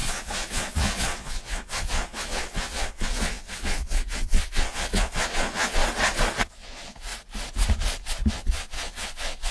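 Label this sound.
scrub brush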